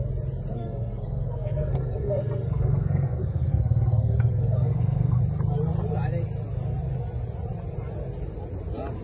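A motor vehicle's engine rumble passing close by, swelling to its loudest around the middle and then fading, under a background of people chatting.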